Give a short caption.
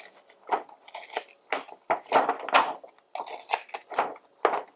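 Black plastic isolator sheet being peeled back by hand from the LiFePO4 cells it is glued to, crinkling and crackling irregularly as it flexes and comes away from the adhesive.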